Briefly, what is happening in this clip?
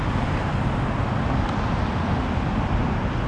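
Steady wind rush and rolling noise from riding a bicycle along a paved trail, heaviest in the low end.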